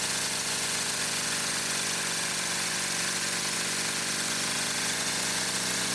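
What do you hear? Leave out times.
LEGO vacuum engine running flat out at maximum throttle: a loud, fast, continuous plastic rattle over the rush of air through it.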